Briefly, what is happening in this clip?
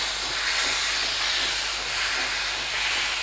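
Steam locomotive hissing steam loudly and unevenly.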